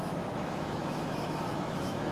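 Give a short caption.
Steady background noise with a low hum, and faint short scratches of a marker pen writing on a whiteboard.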